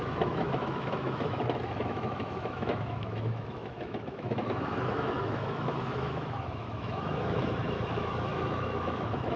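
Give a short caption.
Street traffic at night: vehicle engines running continuously.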